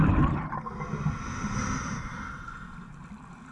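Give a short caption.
Scuba diver breathing through a regulator, heard underwater.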